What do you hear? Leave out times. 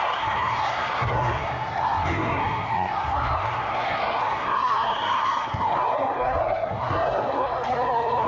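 Volleyball rally in a gymnasium: the ball being struck and bouncing on the hardwood court, among players calling out and spectators talking and shouting, all echoing in the hall.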